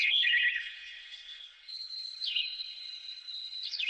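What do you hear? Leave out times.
Birds chirping and whistling: a string of short calls and quick sweeping chirps, several overlapping.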